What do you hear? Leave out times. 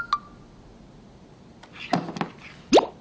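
Phone message notification.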